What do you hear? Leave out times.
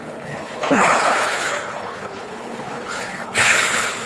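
A man's hard, forceful breaths of exertion during a set of single-leg leg presses taken toward failure.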